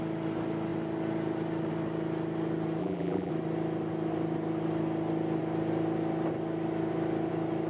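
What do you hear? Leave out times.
Tow boat's engine running at steady cruising speed, an unchanging drone, over a constant rush of water and air noise.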